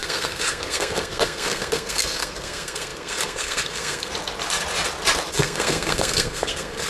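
Irregular knocks, thumps and rustling from people practising self-defence escapes on the floor, with a few sharper knocks standing out over a steady hiss.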